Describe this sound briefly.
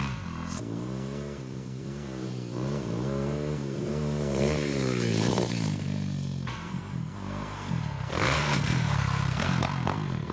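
Small single-cylinder pit bike engine revving up and dropping off again and again as it is ridden hard around a dirt track, its pitch climbing and falling with each burst of throttle.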